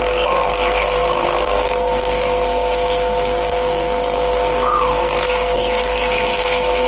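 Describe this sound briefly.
Night ambience at a waterhole over a steady hum of several fixed tones, with a faint haze of tiny high clicks.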